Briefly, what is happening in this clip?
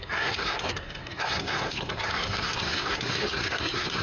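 Anchor chain running out through a sailboat's electric anchor windlass: a steady metallic clatter of links over the gypsy and down the hawse, as the anchor is let go into about 13 metres of water.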